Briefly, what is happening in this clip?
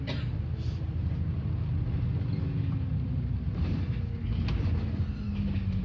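Double-decker bus heard from the upper deck.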